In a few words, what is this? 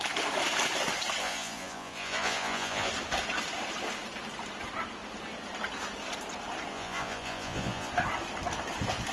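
dog splashing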